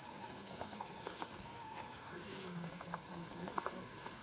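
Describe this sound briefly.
A continuous high-pitched shrilling chorus of summer cicadas, its loudness jumping up and down abruptly several times, with a few scattered sharp clicks.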